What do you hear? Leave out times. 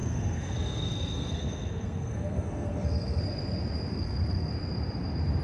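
Freight train cars rolling past, their wheels squealing in several high, steady tones that come and go and change pitch, over a low rumble.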